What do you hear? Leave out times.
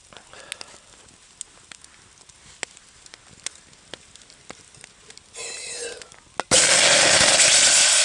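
Water poured from a steel thermos into a hot pot on a campfire.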